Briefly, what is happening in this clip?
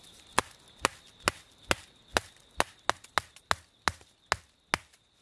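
Machete chopping at a wooden stick.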